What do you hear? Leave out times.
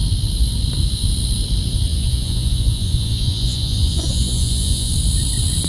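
Steady chorus of insects, a continuous high-pitched buzzing at two pitches, over a low steady rumble.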